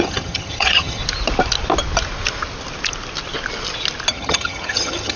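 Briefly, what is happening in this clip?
Eating sounds: chewing and lip smacks on chicken and rice, with scattered sharp clicks of spoons against plates.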